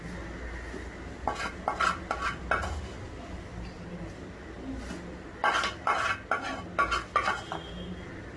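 A utensil scraping and knocking against a stainless steel plate while spreading chocolate frosting over a cake: two runs of quick clinks, one about a second in and a louder one about five and a half seconds in.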